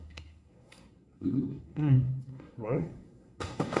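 A man eating pig intestine, which he calls very crunchy, with a few short spoken words between mouthfuls. About three and a half seconds in there is a brief, sharp clatter.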